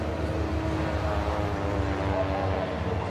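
Air-cooled flat-twin engines of a pack of Citroën 2CV racing cars running at a steady drone, heard from a distance as the cars approach, with several engine notes overlapping.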